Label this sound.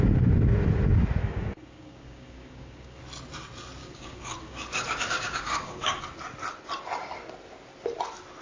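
toothbrush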